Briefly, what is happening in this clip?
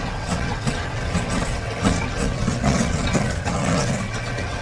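Electric hand mixer running steadily, its beaters creaming butter and brown sugar in a stainless steel bowl.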